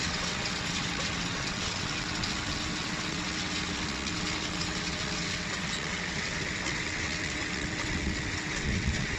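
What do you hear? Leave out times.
Grimme Varitron 220 self-propelled potato harvester running as it crawls on its rubber tracks through wet, muddy soil: a steady engine and machinery hum.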